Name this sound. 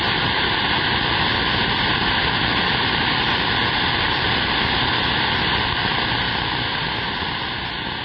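radio static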